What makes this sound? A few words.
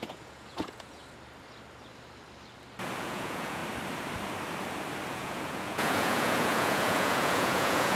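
river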